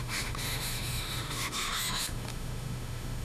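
A pen stylus scratches and rubs across a tablet's writing surface, drawing a looping line by hand, with a few light ticks of the tip. It stops abruptly about two seconds in.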